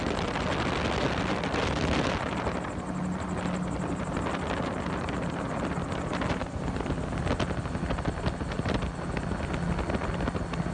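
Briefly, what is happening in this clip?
Gyrocopter in flight, heard from on board: the steady drone of its engine and propeller mixed with rushing air noise.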